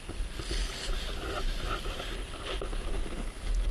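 Wind rushing over a skydiver's camera microphone under an open parachute on final approach: a low rumble that grows a little near the end, with scattered light rustles and ticks.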